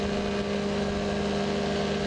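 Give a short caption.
Powered parachute's engine and propeller running steadily in cruise flight: a constant drone with an even rush of air over it.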